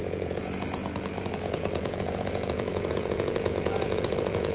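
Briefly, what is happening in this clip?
Gas chainsaw cutting through a large tree trunk section.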